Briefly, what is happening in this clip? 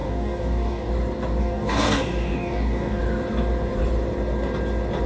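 Local train reversing slowly at a switchback: a steady hum from the train with a few sharp clanks.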